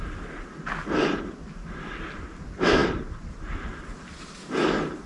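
A person breathing hard while walking up a brushy slope, with a loud breath about every two seconds. Three short, faint high beeps come near the end.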